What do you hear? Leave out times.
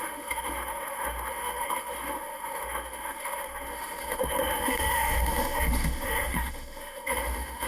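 A small sailing dinghy moving through choppy water, heard from a camera aboard: wind rumbling on the microphone, water washing against the hull, and scattered small knocks.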